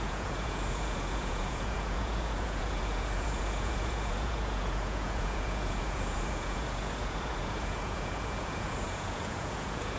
Recorded on a Sound Devices MixPre-3 via an Audio-Technica BP4025